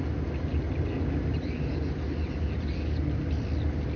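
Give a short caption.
Boat engine running steadily under way, a continuous low rumble that holds an even level throughout.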